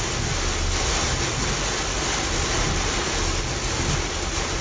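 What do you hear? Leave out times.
Heavy rain falling on a screened pool patio, a steady hiss.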